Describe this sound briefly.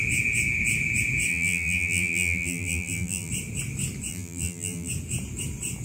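Night insects trilling steadily.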